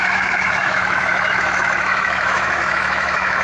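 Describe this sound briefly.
Sonalika Sikander DI 50 RX tractor's diesel engine running steadily under load, driving a six-foot Sonalika rotavator that is churning dry soil. An even, unbroken drone with no change in engine speed.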